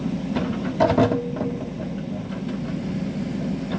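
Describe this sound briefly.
JCB 3DX backhoe loader's diesel engine running steadily under load as its backhoe bucket digs into rock, with scattered scraping and clanking of the steel bucket against stone.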